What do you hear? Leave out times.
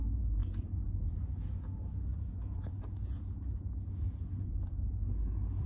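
Steady low hum and rumble of a running motor, with scattered light clicks and rustles of a styrofoam food tray being handled.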